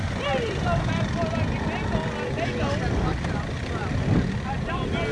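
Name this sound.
ATV engine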